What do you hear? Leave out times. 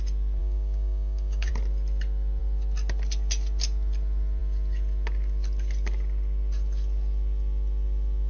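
Utility knife blade cutting into a bar of soap: irregular crisp clicks and scrapes as pieces come away, over a steady low hum.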